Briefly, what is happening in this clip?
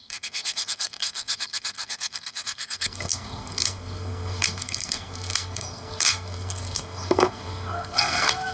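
Hand-sanding a small copper lure blank with an abrasive.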